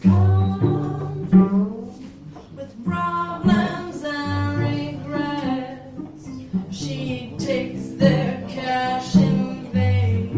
ashia grzesik - pay to be loved, live at mama
the city, the country & me: may 8, 2008
Berlin, Germany, 8 May, 22:37